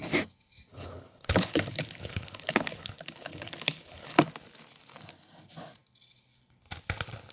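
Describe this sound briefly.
Blocks of gym chalk crushed and crumbled by hand: repeated sharp snaps and crunches as the bars break, with crumbling and gritty rustling between them and a few brief pauses.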